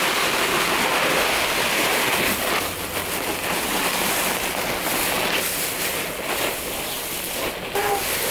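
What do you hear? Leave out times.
Soil poured from sacks into a plastic-lined tray, a rushing hiss that swells and fades in several waves.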